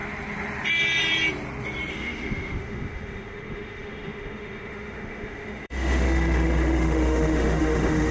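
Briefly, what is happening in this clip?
Highway traffic.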